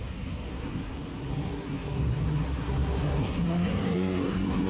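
Engine of a decorated mountain minibus pulling hard up a hairpin bend, a tanker truck's engine close behind it. It grows louder about two seconds in as the bus passes close by.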